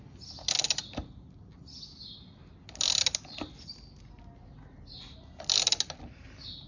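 Ratchet wrench turning the forcing screw of a puller on the camshaft pulley of a VW 1.9 TDI engine: three short bursts of ratchet clicking, about two and a half seconds apart, as the screw is wound in to break the pulley off the tapered cam end.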